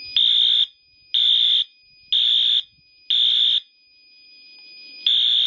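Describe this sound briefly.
Wheelock AS horn strobe sounding on a Silent Knight SK-2 panel with Wheelock synchronization switched on.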